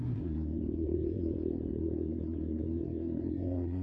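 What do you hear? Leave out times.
250cc dirt bike engine running hard under throttle, its pitch changing in steps several times.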